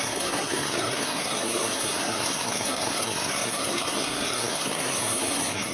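Small metal lathe running steadily with a steady motor hum, its cutting tool starting to bite into a Monel trumpet piston; the cut is uneven, one side cutting and the other not.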